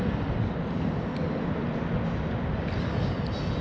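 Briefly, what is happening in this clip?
Steady low rumble of wind buffeting the microphone of a camera mounted on a kayak's bow, with no distinct events.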